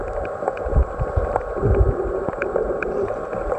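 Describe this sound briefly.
Muffled underwater noise as heard by a submerged camera.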